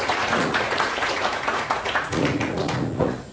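A small audience applauding; the clapping dies away about two and a half seconds in.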